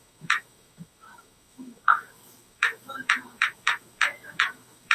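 Typing on an iPad Pro's on-screen keyboard: about nine short, sharp taps, two spaced out at first, then a quicker run of keystrokes over the second half.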